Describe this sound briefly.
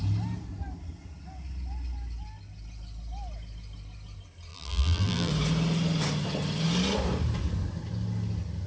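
Ford F-series pickup's engine idling.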